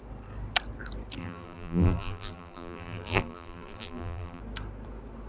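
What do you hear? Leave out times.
Close-miked chewing of something hard and brittle.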